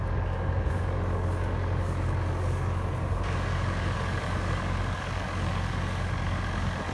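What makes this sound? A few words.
tractor engine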